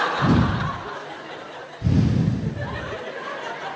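Live audience laughing. The laughter eases, then breaks out again suddenly about two seconds in and slowly fades.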